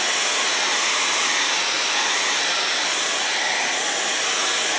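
Handheld hair dryer running, a loud even rush of air with a faint steady whine, blowing hot air over freshly applied frame-protector tape.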